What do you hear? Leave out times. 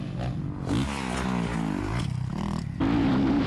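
Dirt bike engines revving up and down through the gears as riders pass on a motocross track.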